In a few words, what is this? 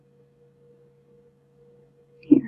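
computer mouse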